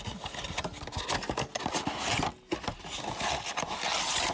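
Panini Contenders football blaster box being opened by hand and its card packs taken out: cardboard scraping and rustling, wrapper crinkling and scattered small clicks.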